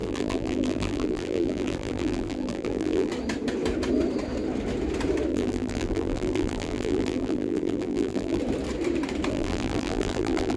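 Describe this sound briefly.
A flock of red broad-tailed Baku pigeons cooing continuously, many calls overlapping, with scattered short clicks throughout.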